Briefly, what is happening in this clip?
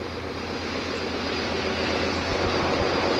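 Diesel locomotive approaching under heavy power, its engine note building steadily louder until it passes close by with wheel and rail noise.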